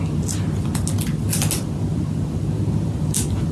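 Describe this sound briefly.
Hands handling craft materials at a desk.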